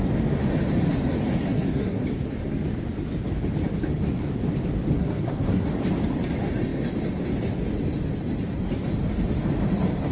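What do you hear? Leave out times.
Freight train cars rolling past, steel wheels clicking over the rail joints.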